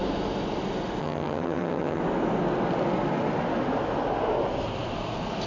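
Belanger Freestyler automatic car wash's spinning cloth brushes and water spray pounding on the car, heard muffled from inside the cabin. The rushing, scrubbing noise grows louder about one and a half seconds in.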